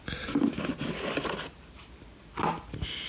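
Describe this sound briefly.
Cardboard box and foam packing insert being handled: light scraping and rustling of the packaging.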